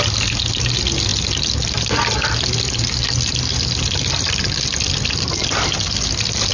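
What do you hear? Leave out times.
Food cooking in a pan: a steady sizzling hiss with scattered pops and clicks.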